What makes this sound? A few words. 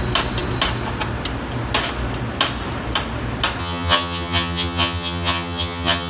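ratchet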